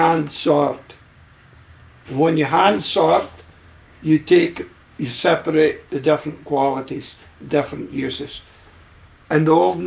Jamieson & Smith, Shetland Islands, UK - Oliver Henry talking about the history of Shetland Wool
This is Oliver Henry telling me about the history of Shetland wool and talking me through two different types of fleece that have historically been found in the Isles. We were talking in a room towards the back of Jamieson & Smith, with a door open to the docks, so you can hear the gulls outside. He talks about a rougher Shetland wool sheep with "no home" i.e. no real use anywhere in anything. He also talks about "kindly wool" and the importance of soft wool in the economy of crofting. He mentions many of the sorts of garments traditionally made by women in Shetland, and emphasises the importance of the softer wool for their construction. He also describes how the lack of fences in Shetland meant that the two distinct fleeces previously discussed got genetically more and more merged as the sheep ran together and interbred, and then he talks about how the resultant fleeces are mixed, and filled with different finenesses of wool.
6 August 2013, 15:31